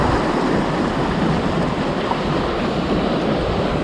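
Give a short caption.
Ocean surf breaking and washing over the rocks, with wind gusting across the microphone.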